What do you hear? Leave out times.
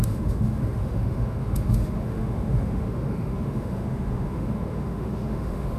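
A car driving along a city street: steady low rumble of engine and tyres on the road, with a few brief swells in loudness.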